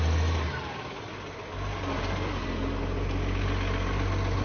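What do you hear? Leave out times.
Side-loader garbage truck's diesel engine running with the distinctive chugging of its automated arm lifting and emptying a wheelie bin, with several sharp clanks from the arm and bin and air-brake hisses.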